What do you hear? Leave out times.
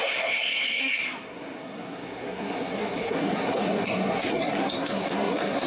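Metal lathe turning a part: the cutting tool scraping and squealing against the spinning workpiece over the belt-driven machine's running.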